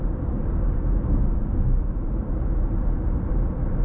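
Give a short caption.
Steady road and tyre noise heard from inside a car's cabin at freeway speed, a low rumble with little change in level.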